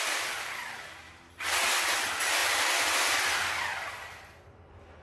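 Hand-held corded electric rotary hammer drill run free in the air, in two bursts: each starts abruptly and winds down over a couple of seconds.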